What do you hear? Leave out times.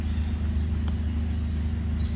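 Steady low mechanical rumble with a constant hum, like a running engine, with a few faint, short high chirps here and there.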